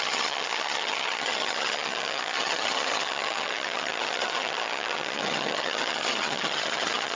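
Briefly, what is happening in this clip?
Mercedes-Benz Unimog truck's diesel engine running under load as it crawls over snowy rocks, mixed with the rush of running water.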